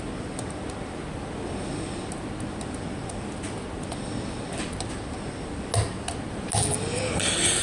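Lock pick and tension wrench working the spool and Christmas-tree pins of an Assa 700 pin-tumbler cylinder: faint scattered ticks, then a few sharper metallic clicks over the last two seconds as the cylinder is picked open.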